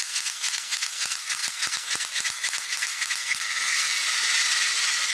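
Small electric motor and gear train of a 1960s Japanese battery-operated tin toy robot running with a steady whirr, freshly oiled at both ends of the motor shaft and running much better. Rapid clicking from the mechanism runs through the first few seconds, and the motor cuts off suddenly near the end.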